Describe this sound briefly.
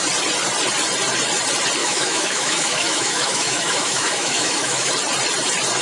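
Steady rain falling on a tiled roof: an even, unbroken hiss of rainfall.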